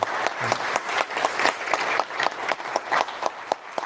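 Audience applauding, many individual claps overlapping.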